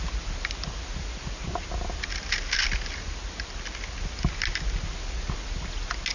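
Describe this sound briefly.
Footsteps crunching over loose, sharp volcanic lava rock: irregular small crunches and clicks, with a low steady rumble underneath.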